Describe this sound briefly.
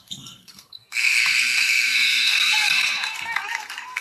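Basketball bouncing and sneakers squeaking on a hardwood gym floor, with players and spectators calling out.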